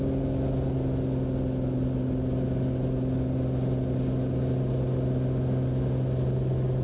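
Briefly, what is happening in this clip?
Floatplane's piston engine and propeller running steadily at high power through the takeoff run and initial climb, with rushing air.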